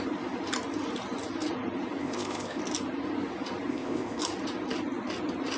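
Close-miked eating sounds of a raw cucumber slice being bitten and chewed: irregular crisp crunches and wet mouth clicks, with a cluster of crunches about two to three seconds in. A steady low hum sits under them.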